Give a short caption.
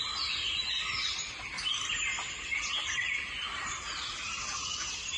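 A chorus of small birds chirping and calling, dense and overlapping, with many short chirps and quick up-and-down whistles.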